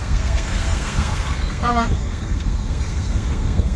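Steady low rumble of wind and road noise on a phone's microphone while travelling along a road, with a short voice call about halfway through.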